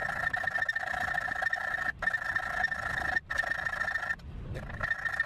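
Hacksaw cutting into an 8 mm stainless steel rod clamped in a vise, notching the barb of a fishing arrow point. The blade scrapes with a steady high squeal, broken by a few brief pauses.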